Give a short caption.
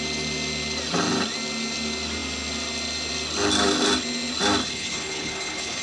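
Small CNC milling machine cutting: a steady spindle and stepper-motor whine with a constant high tone, broken by several short, louder bursts as the cutter moves through the work.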